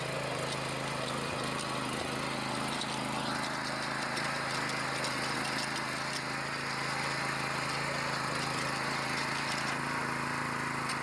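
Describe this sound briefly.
Kirloskar 7 HP walk-behind power tiller's small air-cooled single-cylinder engine running steadily under load, its rotary tines churning through soil.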